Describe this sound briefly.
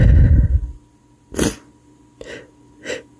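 A man's stifled sneezes: a string of short, muffled bursts held back through closed lips.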